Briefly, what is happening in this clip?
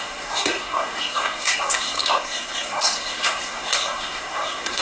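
Close-miked mukbang eating sounds.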